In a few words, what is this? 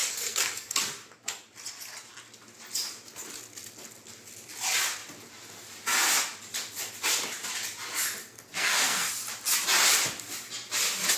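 packing tape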